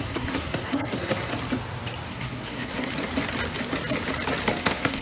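Cake batter being stirred by hand in a stainless steel mixing bowl: a rapid run of light clicks and scrapes of the utensil against the metal.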